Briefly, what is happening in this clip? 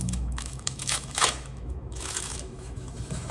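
Packaging and small plastic containers being handled.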